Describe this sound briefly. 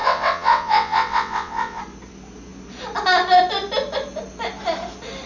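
A child laughing in three fits.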